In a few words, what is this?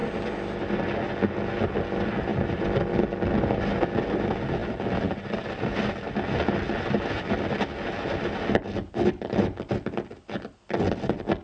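noise soundtrack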